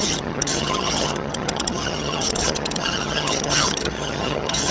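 Spinning reel working under the load of a hooked fish: its gears and ratchet sound in short, irregular spurts, many times over.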